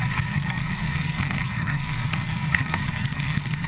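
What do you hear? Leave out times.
Škoda-built ČSD steam locomotive 475.179 running at about 100 km/h, heard close beside its driving wheel and rods: a loud, steady rumble that holds even throughout.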